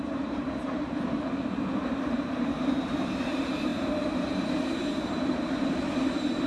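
A vehicle running steadily with a strong low hum and a few faint steady tones above it; the sound starts suddenly and stops suddenly just before the end.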